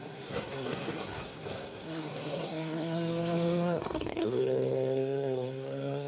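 Renault Clio Rally3 rally car at full throttle on a gravel stage. Its engine note climbs as it approaches, drops sharply as it passes close by about four seconds in, then climbs again as it pulls away, over a hiss of loose gravel from the tyres.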